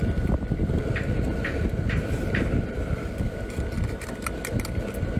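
Steady low rumble of outdoor background noise, with scattered small clicks and taps from eating with chopsticks and a faint steady high tone.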